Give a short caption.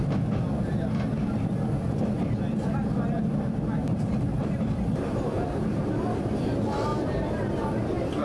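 Diesel railcar of the CP 9500 series heard from its front cab, its engine running with a steady drone as it rolls over station tracks and points with wheel clatter.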